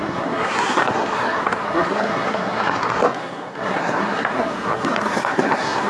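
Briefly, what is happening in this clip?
Ice hockey practice on the rink: skates scraping across the ice and hockey sticks and pucks clacking.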